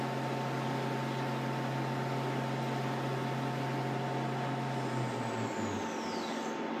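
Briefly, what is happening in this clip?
CNC vertical milling machine running: a steady low hum and several steady tones over a constant hiss as the spindle turns.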